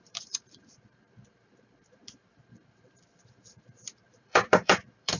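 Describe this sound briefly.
A few sharp clicks and taps from trading cards being handled off-camera.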